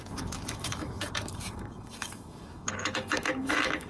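Light metallic clicks and clinks of gearbox bolts being handled and fitted into the bellhousing. A quick run of them comes about three seconds in, after a quieter stretch with only a few faint clicks.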